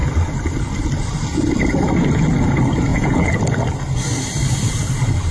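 Underwater ambient noise picked up by a diver's camera: a steady low rumble, with a louder rushing passage from about one and a half to three and a half seconds in.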